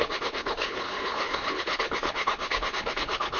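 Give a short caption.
A dried avocado stone rubbed back and forth over a sheet of coarse sandpaper, a gritty hiss in rapid, even strokes as the stone is sanded smooth.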